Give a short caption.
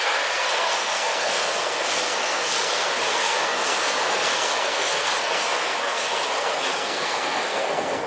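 Freight train of tank wagons hauled by an electric locomotive passing close by: a steady rumble of wheels on rail with rapid clicking as the wagons cross rail joints.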